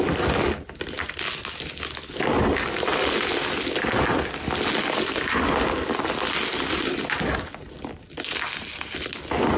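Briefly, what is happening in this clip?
Hands squeezing and kneading crumbly gym chalk coated in purple Holi powder, with repeated dry crunching and crinkling as chunks break down into powder.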